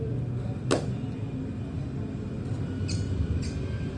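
A person doing burpees on a mat, with one sharp impact about a second in and two short hissing sounds near the end, over a steady low rumble of background noise.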